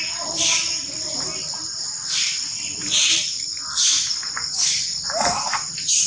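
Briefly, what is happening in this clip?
Steady, high-pitched drone of insects.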